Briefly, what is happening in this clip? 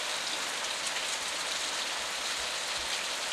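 Steady rain falling, an even hiss of many fine drops.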